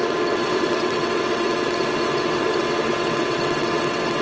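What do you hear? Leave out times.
Metal lathe running steadily with a whine, spinning a tractor starter armature while the cutting tool takes a light skim cut across its copper commutator.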